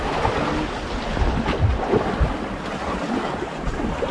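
Wind gusting on the microphone over the wash of sea waves, with an uneven low rumble.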